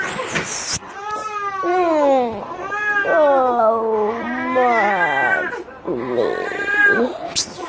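Long, wavering cries, about five in a row, each one rising and falling in pitch.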